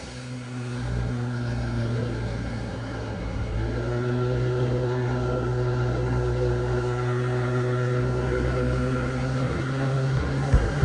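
Small outboard motor on a mini boat running at speed, a steady engine note; about four seconds in the pitch dips briefly, then climbs slowly. A couple of low thumps near the end.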